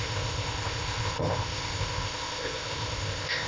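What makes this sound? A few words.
frying food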